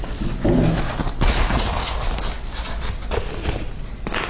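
Objects being handled and moved about on a tabletop: rustling with scattered clicks and a sharper knock about one and a half seconds in.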